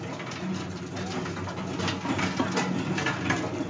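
Rock salt jaw crusher running: a steady motor hum under irregular cracking and rattling as salt lumps are crushed and grit pours from the discharge chute.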